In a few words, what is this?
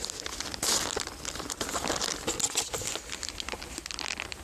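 plastic bag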